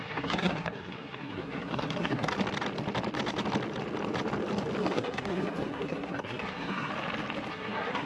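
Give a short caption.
Wind buffeting the microphone and road noise while riding a bicycle: a steady, crackling rumble throughout.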